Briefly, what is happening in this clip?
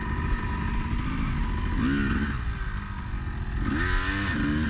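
Two-stroke dirt bike engine running close by, revved up and down in repeated short rises and falls between stretches of lower running, with other dirt bikes' engines nearby.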